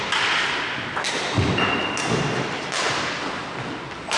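Sharp hits ringing out in a large, echoing hall, one about every second, irregularly spaced: a ball or shuttle struck back and forth in a rally.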